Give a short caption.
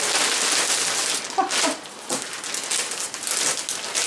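Thin clear plastic bag crinkling and rustling as it is handled and pulled open around a folded T-shirt, a dense run of small crackles throughout.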